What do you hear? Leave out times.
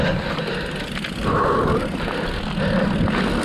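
Mountain bikes riding a muddy trail: steady tyre, chain and frame rattle.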